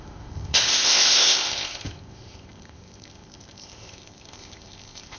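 Fuel-diluted engine oil, mostly gasoline, gushing out of a Generac pressure washer's engine crankcase for about a second and a half, then stopping sharply, followed by faint ticks. The crankcase is flooded with fuel.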